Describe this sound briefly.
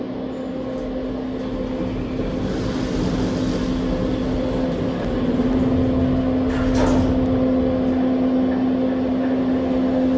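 Kone traction elevator heard from inside the car.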